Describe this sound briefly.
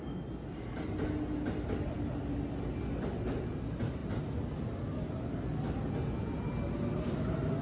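Kintetsu 3200-series electric train pulling out, its traction motors whining in a rising pitch as it speeds up, over the rumble of its wheels on the rails.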